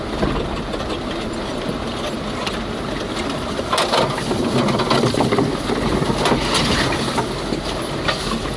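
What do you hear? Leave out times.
Jeep Wrangler Rubicon Unlimited driving off-road, its engine running with a steady low rumble under road and body noise.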